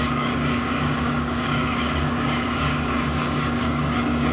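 Small handheld butane torch hissing steadily over a low hum as it is passed over freshly poured epoxy resin to bring air bubbles up and pop them.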